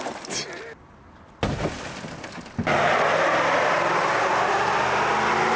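Glass crunching and breaking from a smashed car window in the first second. Then, from about three seconds in, a pickup truck doing a burnout: the engine held at high revs while the rear tyres spin on the gravel, making a loud, steady noise that is the loudest part.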